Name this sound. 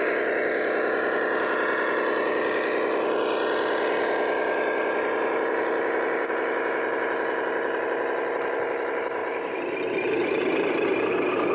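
RC truck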